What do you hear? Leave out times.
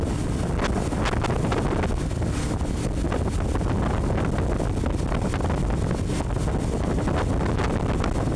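Wind buffeting the microphone on a speedboat under way, over the steady drone of the boat's motor and rushing water.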